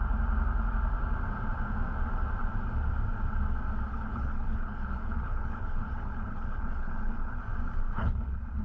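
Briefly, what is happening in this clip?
Cessna 172's piston engine and propeller running at low power during landing, heard inside the cabin with a steady low drone and airflow noise.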